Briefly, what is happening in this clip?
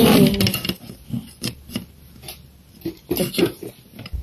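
Plastic toy figure and toy seesaw handled on a tabletop: scattered light knocks and clicks.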